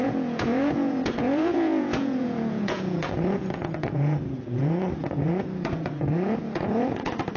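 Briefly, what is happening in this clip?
Mk4 Toyota Supra's straight-six engine revved over and over through a loud aftermarket exhaust.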